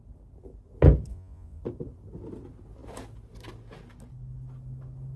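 Handling noise from a leather sneaker held in gloved hands: a single low thump about a second in, then a few light clicks and rustles as the shoe is turned and its lace handled, with a faint low hum in the second half.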